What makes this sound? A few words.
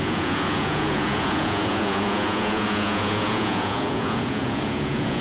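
motorcycle engine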